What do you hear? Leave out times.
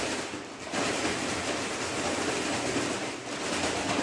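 A plastic bag of ground sucuk spices (sweet red pepper, black pepper, chili flakes and salt) being shaken by hand to blend them: steady crinkling and rustling of the plastic as the powder shifts inside.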